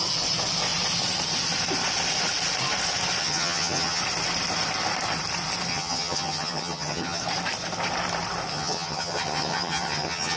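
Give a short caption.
Semolina golgappa puris deep-frying in hot oil in an iron kadai: a steady sizzle, the oil hot enough to make them puff. A few light clicks come from the metal slotted spoon against the pan.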